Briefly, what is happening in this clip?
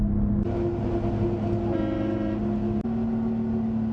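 Small 660cc three-cylinder mini truck engine running steadily under way, heard from inside the cab with road noise underneath.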